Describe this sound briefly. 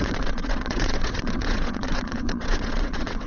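Bicycle riding over a bumpy grass track, its frame and the mounted camera rattling, with steady wind and road noise on the camera microphone.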